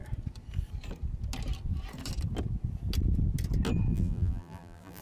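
Irregular knocks, rubbing and clicks of fishing gear being handled in a boat, over a low handling rumble. It builds to its loudest with a sharp click about four seconds in, then dies away.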